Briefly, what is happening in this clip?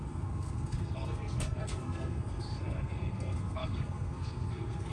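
Cabin of a Boeing 737-8 airliner parked at the gate: a steady low rumble of the aircraft's running air systems, with passengers' voices murmuring and small knocks and clicks in the background.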